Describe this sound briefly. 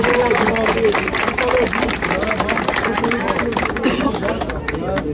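Crowd cheering, shouting and clapping in answer to the host's call: a vote by noise for one of the two MCs in a freestyle rap battle.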